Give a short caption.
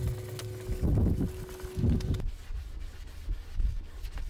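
Sandpaper on a hand sanding block rubbing back and forth over a plastic car bumper, with loud gusts of wind buffeting the microphone.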